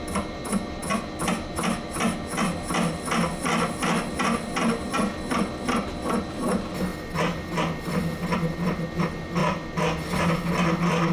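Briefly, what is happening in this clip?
A brazed flat-belt step pulley spinning in a milling machine spindle, turned true against a stationary cutting tool.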